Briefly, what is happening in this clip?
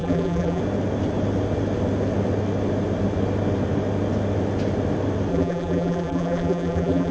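Steady hum inside a stopped Akita Shinkansen Komachi (E3-series) passenger car, its onboard equipment running, with a constant low drone.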